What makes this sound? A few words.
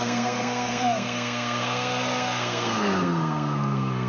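fire pump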